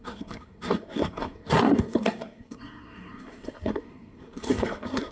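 Packaging handled during an unboxing: an irregular run of rustles, clicks and knocks of cardboard and plastic, loudest about one and a half seconds in.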